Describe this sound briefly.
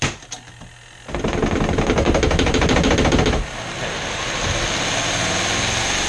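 Two clicks as the spin-tub covers shut.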